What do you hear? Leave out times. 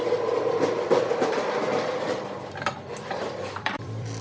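Bandsaw running and cutting a circle through a pine board, a steady loud cutting noise over the motor's hum.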